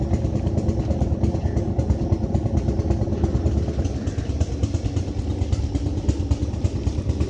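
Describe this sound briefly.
A small engine running steadily at an even, low idle, with no change in speed.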